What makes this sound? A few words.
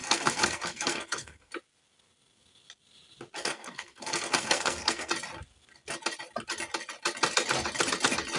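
sewing machine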